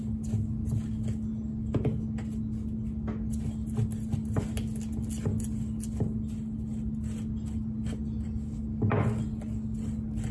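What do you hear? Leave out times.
Dried loose-leaf herbs being poured and coaxed out of a small glass jar into a tall glass spice jar: faint scattered rustles and small clicks.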